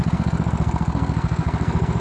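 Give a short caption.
Kohler Courage engine of a Husqvarna riding lawn tractor running steadily with a rapid even throb, its cracked block welded and stripped mount holes heli-coiled.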